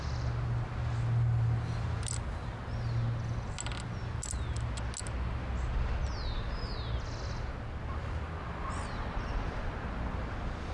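Domino tiles clicking sharply as they are set down on a table, a few clicks close together around the middle. Small birds give short falling chirps now and then over a low steady hum.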